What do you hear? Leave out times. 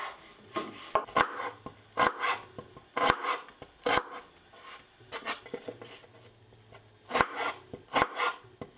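Kitchen cooking sounds.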